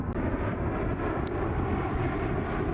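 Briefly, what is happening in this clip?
The jet engines of a nine-plane formation of CT-114 Tutor jets flying overhead: a steady rushing drone whose tone slowly shifts as the formation moves across the sky.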